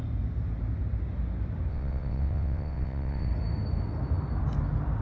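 Road traffic noise: a steady, fluctuating rumble of passing vehicles.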